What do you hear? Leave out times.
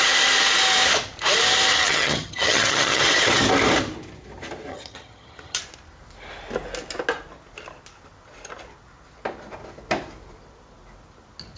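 Ryobi cordless drill running in several bursts.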